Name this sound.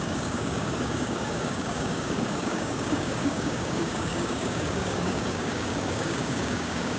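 stream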